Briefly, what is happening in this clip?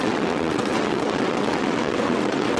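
Many fireworks going off at once: a dense, unbroken crackling din with frequent sharp bangs at irregular intervals.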